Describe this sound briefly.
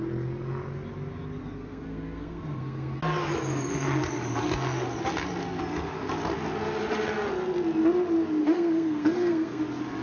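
Racing car engines at high revs, several overlapping, their pitch rising and falling.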